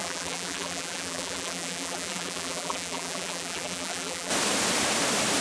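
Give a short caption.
Steady rush and hiss of Yamabiko Falls, a slender waterfall falling from a rock overhang and splashing onto mossy boulders at its base.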